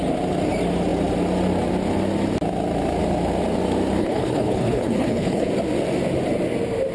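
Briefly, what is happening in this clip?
Go-kart engine running under way, heard from on board the kart.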